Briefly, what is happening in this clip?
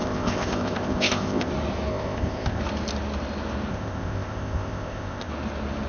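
Feral pigeons pecking at seeds on a window ledge.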